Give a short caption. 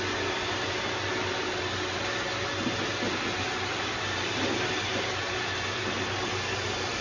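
Robot vacuums running on a tile floor: a steady whirring hiss from their suction fans and brushes.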